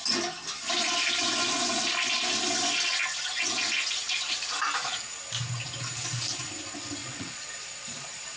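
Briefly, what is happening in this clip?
A few knocks.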